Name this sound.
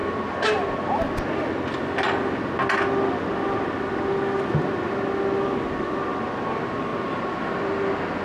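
background noise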